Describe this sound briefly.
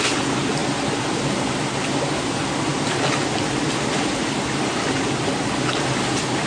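Shallow rocky stream flowing and trickling steadily over stones.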